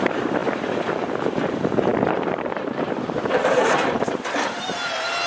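Ford F-250 pickup with a Boss snowplow pushing snow: a steady rush of engine and blade-pushed snow, with a steady high whine coming in near the end.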